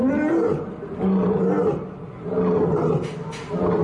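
Lion growling and roaring in a series of low calls, each under a second long with short breaks between, the first rising in pitch.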